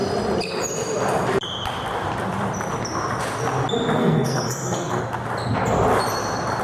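Table tennis balls clicking off rubber-faced bats and the table top in rallies. The hits come thick and irregular, overlapping from more than one table.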